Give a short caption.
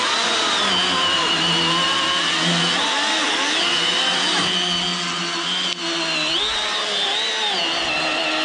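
Cordless battery-powered chainsaw cutting through a log, its motor whine rising and falling as the chain bogs in the wood.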